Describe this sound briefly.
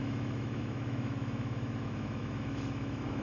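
A spoon clinking and scraping against a small bowl while dishing out a creamy topping.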